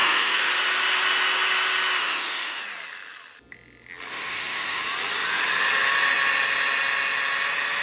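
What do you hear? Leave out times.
Corded electric drill running on power from a homemade 12 V inverter.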